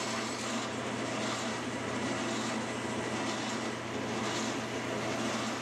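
Clausing lathe running steadily while a half-inch two-flute ball end mill, fed in from the tailstock, cuts into a 3/4-inch aluminum bar spinning in the three-jaw chuck, throwing off curling chips as it forms a 1/4-inch internal radius.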